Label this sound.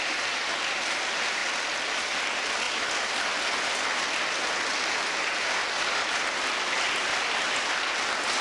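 applause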